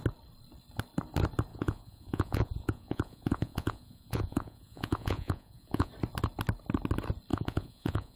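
Stylus tapping and scraping on a tablet's touchscreen while handwriting block capitals: an irregular run of sharp taps, several a second.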